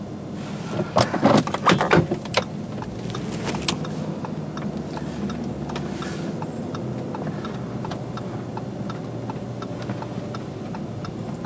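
Cabin of a moving car towing a caravan: a steady low engine and road hum. About one to two and a half seconds in comes a cluster of sharp rattling knocks, and after that a run of light, fairly regular ticks.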